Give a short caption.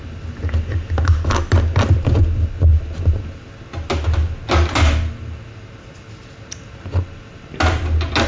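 Irregular clicks, taps and soft knocks of drawing pens and paper being handled on a desk, with low bumps from the desk.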